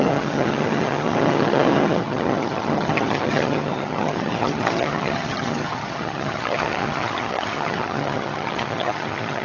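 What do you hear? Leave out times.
Sea surf washing on the shore, swelling and easing, with wind buffeting the microphone.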